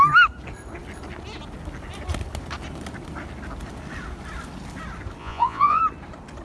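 A feeding flock of gulls and mallard ducks calling, with two loud squawks that rise and then fall, one near the start and one about five and a half seconds in, over a steady chatter of fainter calls.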